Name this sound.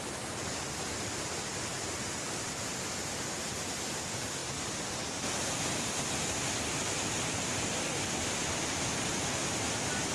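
waterfall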